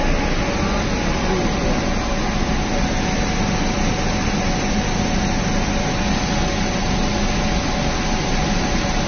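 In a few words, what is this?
refrigeration compressor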